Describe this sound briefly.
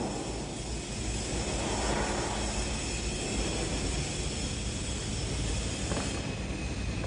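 Flux-cored arc welding on thin steel plate: the arc crackling and sizzling steadily as a horizontal bead is run, at one setting of about 24 volts and 200 amps.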